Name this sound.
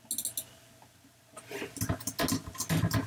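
computer mouse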